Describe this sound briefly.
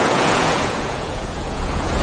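Surf: waves washing in.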